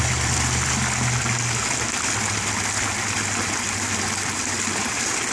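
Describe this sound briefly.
Water pouring out of a kiddie pool over its pushed-down wall and onto the grass, a steady rushing splash.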